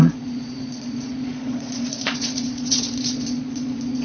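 Hair beads on long braids clicking and rattling faintly as the braids are handled, in quick light ticks from about halfway through, over a steady low hum.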